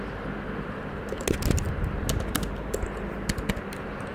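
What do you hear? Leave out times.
Typing on a computer keyboard: scattered, irregular key clicks.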